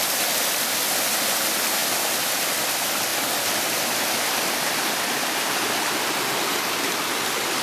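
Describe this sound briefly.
A waterfall and the rocky mountain stream below it, rushing steadily as a constant, even hiss of falling and running water.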